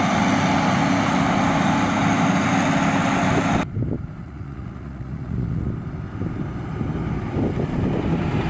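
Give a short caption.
John Deere 7750i forage harvester running under load while chopping maize.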